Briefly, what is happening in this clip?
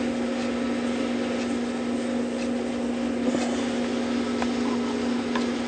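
A steady machine hum holding one low pitch over a faint hiss, with a few faint clicks late on.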